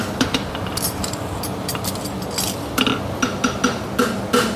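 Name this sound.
hammer on anvil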